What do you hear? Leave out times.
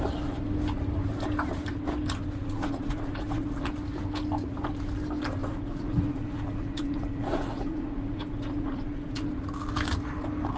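Two people eating rice and egg curry by hand from steel plates: scattered small clicks and mouth sounds of chewing.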